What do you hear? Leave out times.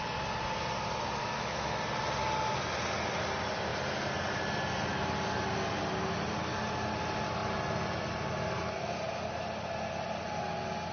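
Farm tractor engines working under load as they pull tillage implements across a field, getting louder as they come closer.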